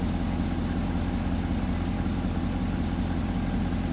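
A vehicle engine idling steadily, a low, even hum with no change in speed.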